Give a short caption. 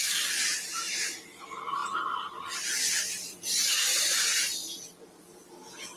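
A person breathing deeply and slowly close to the microphone.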